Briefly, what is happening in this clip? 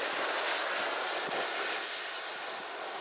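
The Rolls-Royce Trent 700 jet engines of a Lufthansa Airbus A330-300 running loud as it rolls out along the runway just after touchdown, the noise building.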